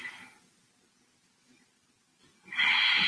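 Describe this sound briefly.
A woman breathing slowly and audibly while holding a standing yoga pose.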